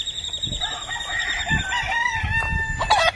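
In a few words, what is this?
rooster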